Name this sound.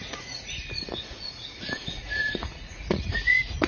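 bird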